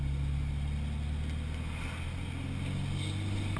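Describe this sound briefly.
Straight-piped (muffler-deleted) Cummins inline-six turbodiesel of a Dodge Ram 2500, heard from inside the cab with the windows up while driving: a steady low engine and exhaust drone.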